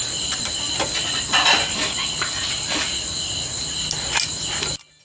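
Steady chorus of night crickets, with sharp clicks of metal tongs against a wire grill, the loudest right at the start and another about four seconds in. The sound cuts off abruptly near the end.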